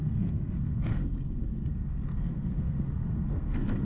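Wind buffeting the microphone of a GoPro on a moving bicycle, a steady low rumble. A few sharp knocks or rattles cut through it about a second in and again near the end.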